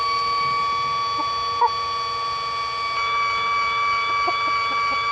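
A steady high whine of several fixed pitches, with a single short chicken cluck from inside the coop about one and a half seconds in and a few faint soft clucks near the end.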